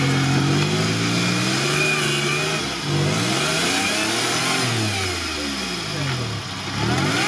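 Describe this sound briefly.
Lifted Toyota 4Runner's engine revving hard in about four surges, each rising and falling, as the stuck SUV strains to climb over logs with its wheels grinding on the wood. A higher squeal comes in briefly during the third surge.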